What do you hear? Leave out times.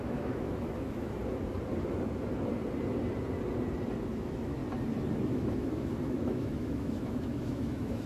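Miami Metromover people-mover car, a rubber-tyred automated train, running along its guideway: a steady running noise.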